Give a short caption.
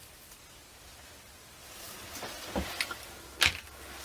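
Gloved hands handling freshly cut soap bars at a wooden wire soap cutter: scattered light taps and soft rustling.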